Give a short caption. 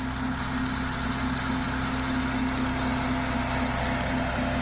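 Ford 8N tractor's four-cylinder flathead engine running at a steady working speed, driving a brush hog rotary mower through dry grass.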